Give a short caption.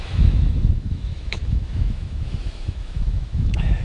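Strong wind buffeting the microphone in uneven low rumbles and gusts.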